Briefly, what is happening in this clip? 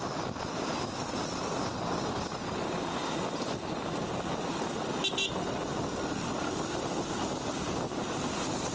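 Motorcycle riding along a road: steady wind rush on the microphone over the running engine, with a few brief horn toots.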